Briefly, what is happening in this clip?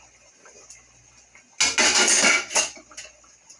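Metal tongs clicking and scraping against a metal skillet as cube steaks are turned in gravy, over steady faint bubbling from the simmering pans.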